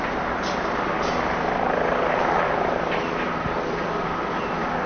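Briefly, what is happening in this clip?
Jet engines of a taxiing Airbus A320-family twinjet at taxi idle: a steady distant rumble and hiss.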